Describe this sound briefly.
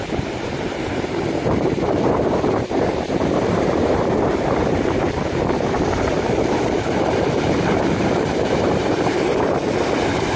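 Sea surf breaking and washing up a sandy beach: a continuous rushing wash that swells and eases slowly as the waves come in.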